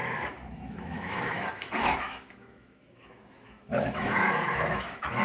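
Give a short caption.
Dogs growling in play while they tug a plastic ring toy between them.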